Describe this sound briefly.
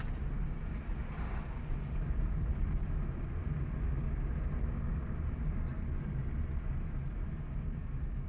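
Car driving along a paved road, heard from inside the cabin: a steady low rumble of engine and road noise.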